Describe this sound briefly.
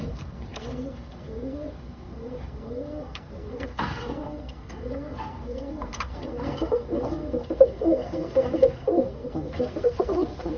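Birmingham Roller pigeons cooing.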